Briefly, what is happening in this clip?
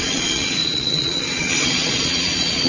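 SBB locomotive-hauled double-deck intercity train rolling past with its wheels squealing: several high, steady squeal tones over the rolling noise.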